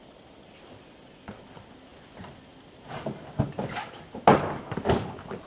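A trials unicycle's tyre landing on stacked wooden pallets: a run of knocks and thuds starting about two and a half seconds in. The last ones come as the rider falls off the pallets and the unicycle drops onto the road near the end.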